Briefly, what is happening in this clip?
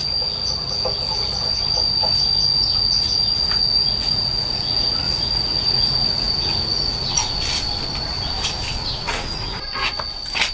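Insects chirring in one steady, unbroken high tone, with scattered clicks and knocks.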